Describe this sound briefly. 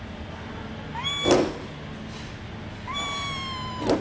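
Young kitten meowing in high-pitched calls.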